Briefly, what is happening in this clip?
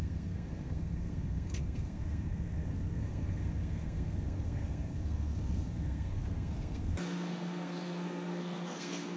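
A train running loud, with several high steady screeching tones from its wheels on the rails.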